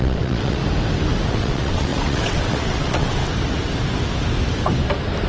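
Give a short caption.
Steady rush of floodwater pouring through open dam flood gates and churning past a jon boat below the spillway, with wind buffeting the camera microphone. A few faint ticks sound now and then over it.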